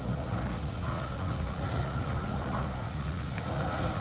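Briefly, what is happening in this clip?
Water running from a garden hose and splashing onto a concrete mixer and a metal wheelbarrow over a steady low machine hum.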